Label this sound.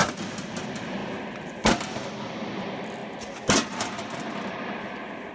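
sheet metal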